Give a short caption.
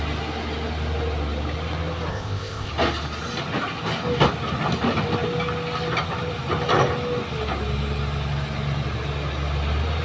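Diesel engines of a Kobelco hydraulic excavator and a dump truck running with a steady low drone that swells in places as the excavator works.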